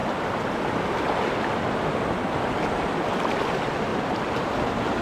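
Shallow, fast river rushing over rocks around a small inflatable boat: a steady, even rush of moving water.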